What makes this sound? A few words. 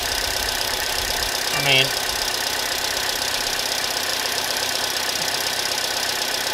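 hum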